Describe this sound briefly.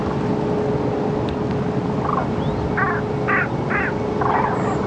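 Common cranes calling in flight.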